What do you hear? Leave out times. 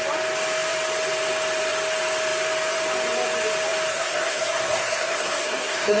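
Vacuum cleaner running steadily, its motor giving a constant high whine over a loud rush of air as the hose nozzle sucks at the hair on his head.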